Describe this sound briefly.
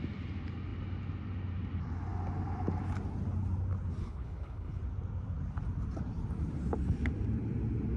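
A motor vehicle's engine running with a steady low hum over traffic noise, slowly growing louder.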